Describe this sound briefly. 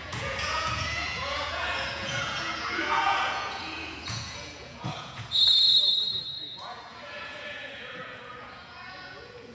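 Indoor basketball game in a gym with an echo: a ball bouncing on the hardwood court, sneakers squeaking in short high chirps, and spectators' voices.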